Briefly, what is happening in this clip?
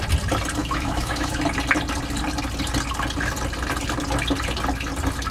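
Water dripping and trickling out of the loosened housing of a whole-house well-water filter into a plastic bucket as the system's pressure bleeds off.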